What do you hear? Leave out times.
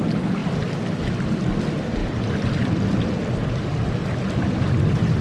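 Steady rushing of river rapids, a low, even roar of water with no break.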